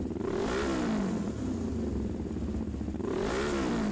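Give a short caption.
Suzuki GS500's 487 cc parallel-twin engine running through an aftermarket SC Project slip-on exhaust in an underpass.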